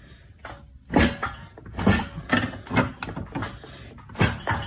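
Sharp metal clicks and clanks from a pipe wrench being worked in short strokes on a threaded pipe fitting clamped in a bench vise, as the fitting is tightened. There are two strong knocks, about one and two seconds in, followed by several lighter clicks.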